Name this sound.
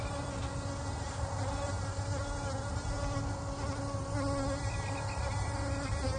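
insect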